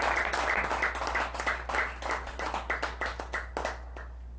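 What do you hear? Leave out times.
Applause: a small group clapping.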